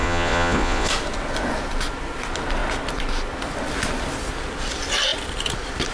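Cardstock being handled on a tabletop: folded and pressed down, with light taps and paper rustling. A louder rustle comes near five seconds in as the folded piece is lifted.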